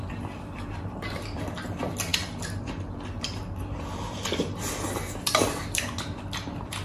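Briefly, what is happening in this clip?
Close-miked eating sounds of two people eating pork hock and rice by hand: chewing and mouth noises with scattered clinks of spoons on plates. A steady low hum runs underneath.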